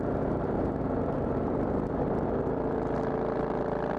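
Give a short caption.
Triumph Thunderbird's parallel-twin engine heard from the rider's seat on the move.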